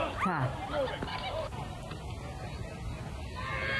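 A loud human cry falling steeply in pitch about half a second in, then a quieter stretch of street noise and a fainter cry near the end, from people in a street scuffle.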